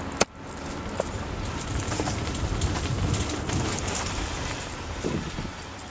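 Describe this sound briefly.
Steady rumble with a faint steady hum, as a helmet-taped camera picks it up while riding a trail.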